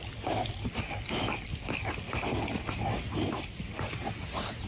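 Siberian husky licking and nibbling, a string of faint, irregular wet smacks and clicks.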